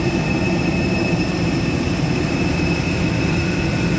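Jet turbine noise on an airport apron: a steady rumble with several high, steady whining tones over it.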